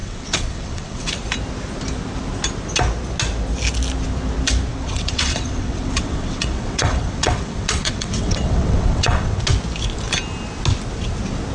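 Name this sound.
knife chopping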